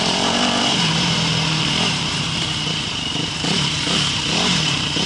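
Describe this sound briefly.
Yamaha YZ250F dirt bike's single-cylinder four-stroke engine running under way on a rough trail, its revs rising and falling continually as the throttle is worked.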